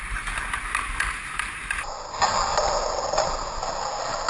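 Ice hockey skates scraping over rink ice and a stick clicking on the puck: a string of sharp, irregular clicks over a steady hiss that grows louder about two seconds in, picked up by a GoPro on the skater.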